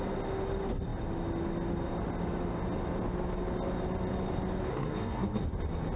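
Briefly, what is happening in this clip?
Race car engine at full throttle heard from inside the cabin, with heavy wind and road noise at high speed.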